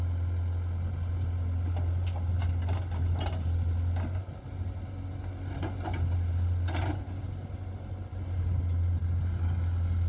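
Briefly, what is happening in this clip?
Diesel engine of a JCB 3DX backhoe loader running under load while the backhoe digs. The engine note dips and picks up again several times as the hydraulics work, with a few short scrapes and knocks from the bucket in the soil and stones.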